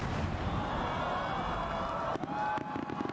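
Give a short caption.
Giant aerial firework shell bursting: a sudden deep boom that rolls on as a long rumble.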